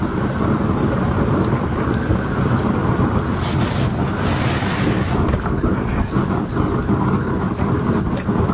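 Wind buffeting the microphone as a steady low rumble, with a brief hiss about three and a half to four and a half seconds in.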